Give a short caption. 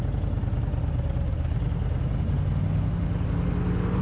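Cruiser motorcycle engine idling steadily at a stop.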